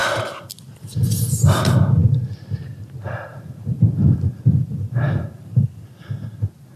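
A person breathing hard, a rough breath about every one to two seconds, over a run of low thumps.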